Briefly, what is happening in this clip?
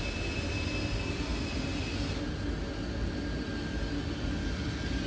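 Duct-cleaning whip on a flexible shaft spinning inside a sheet-metal ceiling air duct.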